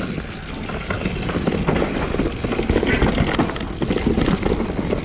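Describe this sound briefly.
Mountain bike riding fast down a rocky, rooty dirt trail: tyres rumbling over the ground, the bike rattling and clicking over bumps, with the rear hub's freewheel ratchet buzzing while coasting.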